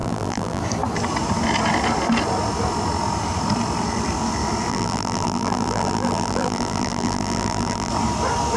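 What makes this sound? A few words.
camera motor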